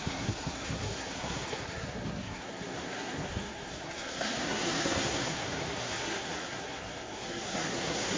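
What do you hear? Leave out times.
Wind buffeting the microphone in irregular gusts, heard as a low rumble over a steady rushing noise.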